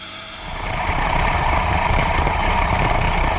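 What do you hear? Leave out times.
Small-plot combine's engine and threshing machinery running steadily while harvesting soybeans, first heard from some way behind the machine.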